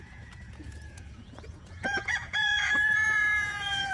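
Rooster crowing: a few short notes about one and a half seconds in, then one long held call of under two seconds that dips slightly at its end.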